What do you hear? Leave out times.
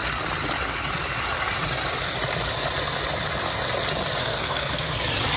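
Steady rush of water from a koi pond's barrel-filter system, with a low pump hum underneath.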